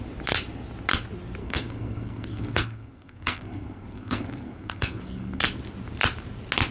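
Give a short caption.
Pressure flaking a stone drill bit: a pressure flaker's tip pressed against the stone's edge, each flake popping off with a sharp click.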